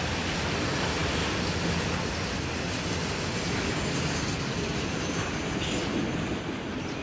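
Freight train of autorack cars rolling past, steel wheels running on the rails in a steady rumble that eases a little once the last car has gone by, about two-thirds of the way through.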